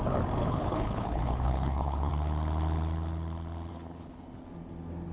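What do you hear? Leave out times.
Rushing wind and runway rumble at the main wheel of a Piper Warrior rolling out after landing.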